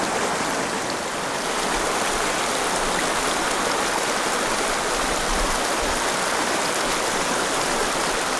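Small rocky creek rushing steadily over stones in a shallow riffle.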